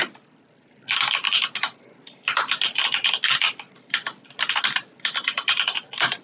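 Typing on a computer keyboard: several quick runs of keystrokes separated by short pauses.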